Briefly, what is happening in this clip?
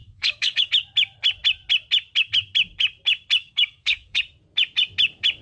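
Grey-cheeked bulbul (cucak jenggot) calling.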